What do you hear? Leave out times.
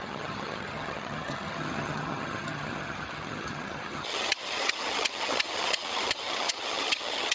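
Surf washing onto a sandy Baltic Sea beach, a steady rushing hiss.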